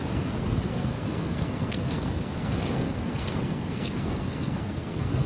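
Strong wind blowing across the microphone, a steady low rumble, with a series of short scratchy rasps from about two seconds in as gloved fingers rub a crusty 2p coin.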